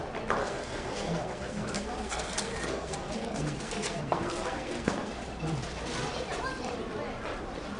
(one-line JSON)
{"title": "Osaka, Osaka Castle area, Hōkoku Shrine - Shintō believers at the shrine", "date": "2013-03-30 18:38:00", "description": "each person walks up to the entrance, throws a coin into a box, claps twice, bows and in silence makes a humble request or expresses gratitude at the shrine resident.", "latitude": "34.68", "longitude": "135.53", "altitude": "30", "timezone": "Asia/Tokyo"}